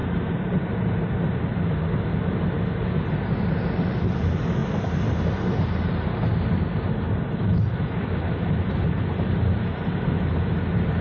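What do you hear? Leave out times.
Steady road and engine noise of a car driving on the freeway, heard from inside the cabin.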